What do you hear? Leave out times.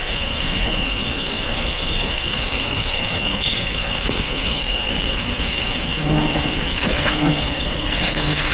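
Insects buzzing steadily: a continuous high-pitched drone with a weaker, lower whine beneath it. A few short knocks or rustles break in.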